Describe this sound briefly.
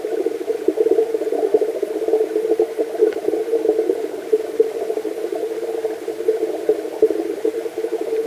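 Water bubbling and churning, heard underwater beneath a small cascade pouring into a stream. It is a dense, muffled bubbling that stays steady, with its sound packed into the lower middle range.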